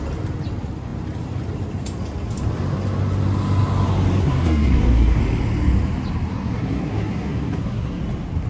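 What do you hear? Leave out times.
Street traffic.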